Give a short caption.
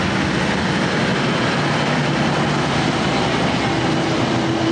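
Diesel switcher locomotive hauling a string of locomotives slowly past, with a steady engine drone and wheels rolling on the rails.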